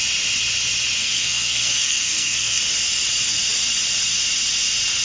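Electric pressure cooker venting steam through its valve: a loud, steady hiss.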